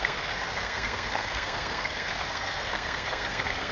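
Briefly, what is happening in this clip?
Steady rush of splashing water, an even hiss that holds at one level throughout.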